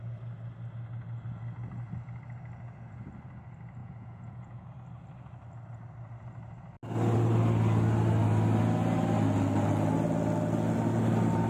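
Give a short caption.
Rice combine harvester engine running with a steady low hum, loud and close. It cuts abruptly to a quieter, more distant engine with a few knocks.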